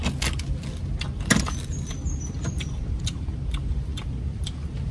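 Metal spoon clicking and scraping against the bones of a crispy deep-fried crocodile head and the foil-lined metal tray as meat is picked out, a series of sharp irregular clicks with one louder clink about one and a half seconds in.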